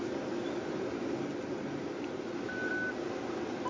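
Steady rush and hum of a ventilation system running throughout, with a brief beep about three seconds in.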